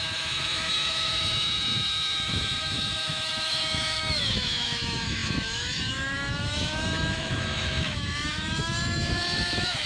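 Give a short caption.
The nitro glow engine and rotors of a TSA Infusion 600N Pro model helicopter in flight, a steady high-pitched engine whine with rotor noise.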